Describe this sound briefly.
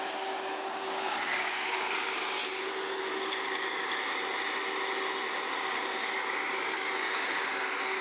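Galotrax 300 tracked forestry mulcher running with its rotor head grinding brush and branches.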